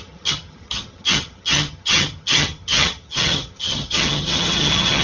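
Cordless drill turning a masonry hole saw in reverse against the wall's masonry skim coat to get the hole started: a rhythmic scraping of about two or three strokes a second. About four seconds in it becomes a steadier rasp with a thin motor whine.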